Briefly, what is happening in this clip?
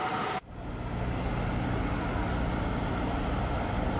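Heavy 8x8 trial truck's diesel engine working hard under load while climbing off-road.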